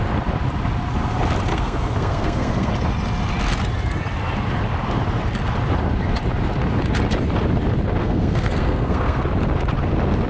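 Wind buffeting the microphone of a bicycle-mounted camera at racing speed, loud and steady, with several short sharp clicks scattered through it.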